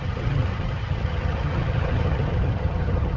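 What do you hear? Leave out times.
Car driving.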